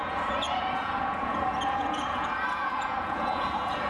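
Indoor volleyball play in a large, echoing hall: sharp slaps and knocks of volleyballs being hit and bouncing, over a steady hubbub of players' and spectators' voices.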